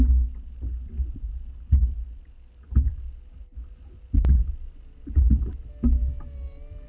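Irregular heavy thumps and knocks on a fishing boat's deck from an angler moving and stepping about close to the bow-mounted camera, over a low wind and water rumble. A faint steady hum comes in about six seconds in.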